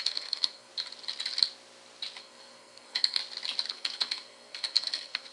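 Typing on a computer keyboard: several quick bursts of keystrokes as a web address is entered, with a lull of about a second and a half a little before halfway.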